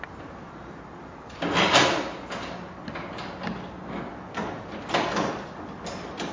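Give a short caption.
Scraping and rustling of hands working metal hardware under a golf cart's rear-seat footrest bracket, fitting a washer and nut onto a bolt by hand. The sound comes as a string of short, irregular scrapes.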